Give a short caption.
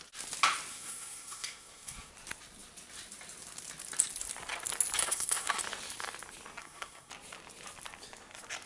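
Basset hounds playing.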